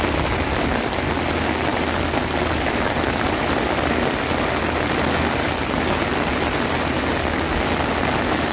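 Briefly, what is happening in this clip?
Heavy rain falling steadily in a downpour, splashing on wet pavement and plantings and pattering on an umbrella overhead.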